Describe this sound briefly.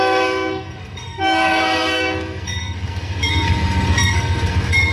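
A KCSM diesel freight locomotive sounding its multi-chime air horn as it passes close by.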